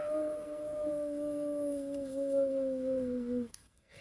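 A person's voice making a long, wavering 'oooo' ghost noise, sinking slowly in pitch and stopping near the end.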